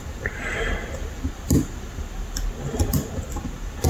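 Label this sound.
lock pick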